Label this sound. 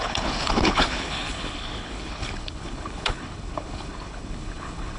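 wading water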